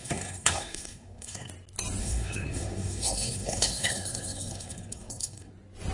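Metal scraping and clinking on steel: a steel scoop sweeping cumin seeds, garlic and dried red chillies off a steel plate and tipping them into a mixer grinder's steel jar, with a few sharp clinks.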